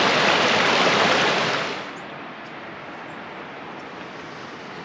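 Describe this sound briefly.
Small mountain creek rushing over rocks.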